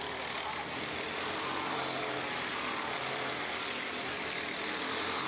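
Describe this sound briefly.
A pack of four-stroke racing karts running at race speed, several engines at once, their pitch rising and falling over and over as the drivers brake for corners and accelerate out of them.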